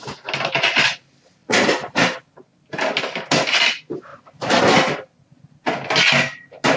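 Metal trading-card tins being stacked and put away by hand: a string of clattering knocks and scrapes, about one every second.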